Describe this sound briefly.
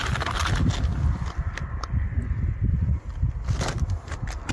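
Footsteps crunching over loose, sharp, freshly cooled lava rock.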